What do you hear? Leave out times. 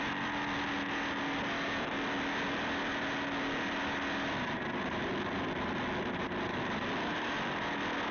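Mini bike engines running steadily at cruising speed, heard loud and close from on board, with a dense rushing noise over the engine drone. The drone's pitch shifts a little a few times as the throttle changes, with no stops.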